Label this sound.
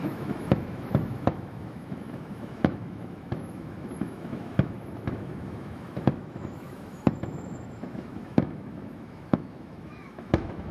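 fireworks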